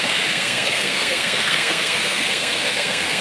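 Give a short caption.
Shallow stream rushing over rocks, a steady, even water noise.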